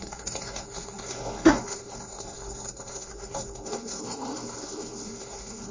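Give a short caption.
Breaded milk-fry pieces deep-frying in hot oil.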